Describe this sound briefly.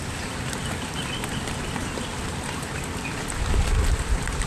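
Rain falling steadily, with many scattered faint raindrop ticks.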